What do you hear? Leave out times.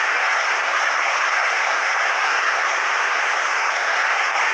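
Shallow mountain stream rushing over cobbles: a steady, even rush of water.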